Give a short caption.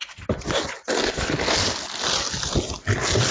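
A cardboard box being opened and unpacked: flaps and packing scraping and rustling, with a few dull knocks.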